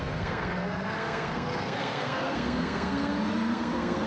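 Engines of a pack of banger racing cars running and revving, with engine notes rising in pitch as they pick up speed.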